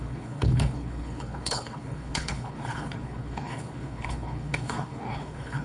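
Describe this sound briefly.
A small metal spoon stirring and clinking against the inside of the Okka Rich Pro's metal coffee pot, in scattered light taps over a steady low hum.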